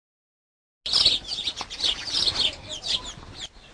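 Birds chirping in quick, short, high calls, starting about a second in after silence.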